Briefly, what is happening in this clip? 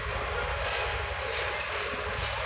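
Construction-site machinery running steadily, a low rumble under a constant hiss.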